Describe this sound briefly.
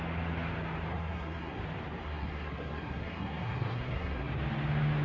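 Street traffic close behind a city bus.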